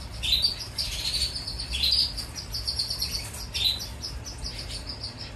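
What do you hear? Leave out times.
A one-day-old Isabel canary chick begging to be fed, giving thin, high peeps in short runs, many of them sliding downward.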